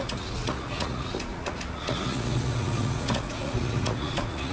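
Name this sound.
claw machine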